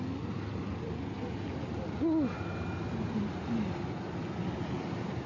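Steady hum of congested road traffic, vehicles running slowly in a jam. About two seconds in, a short hoot-like call rises and falls once, followed by a couple of fainter ones.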